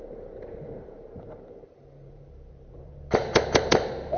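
Airsoft rifle firing a quick string of four shots, about five a second, near the end.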